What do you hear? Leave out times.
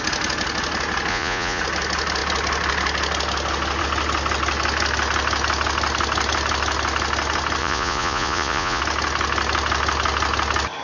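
A P-pumped 24-valve Cummins straight-six diesel is cranked hard on a 24-volt starter.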